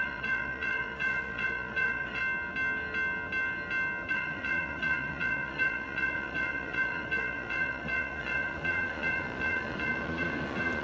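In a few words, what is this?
train horn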